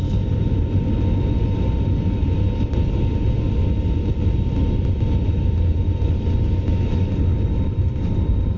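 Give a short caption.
Cabin noise inside an Airbus A321neo rolling on the runway: a loud, steady low rumble of engines and wheels, with a faint steady whine above it.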